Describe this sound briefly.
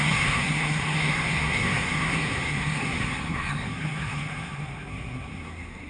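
Can-Am Renegade 800 ATV's V-twin engine running under throttle.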